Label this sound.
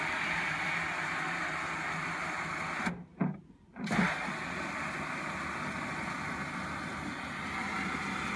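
hose water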